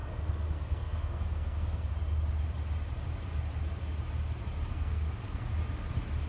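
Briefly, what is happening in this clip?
British Rail Class 142 Pacer diesel railbus pulling away under power.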